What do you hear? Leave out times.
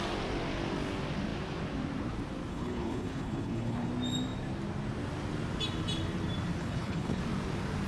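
Street traffic.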